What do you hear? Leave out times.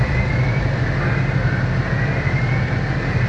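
Steady low drone of a fire engine's motor running at the kerb.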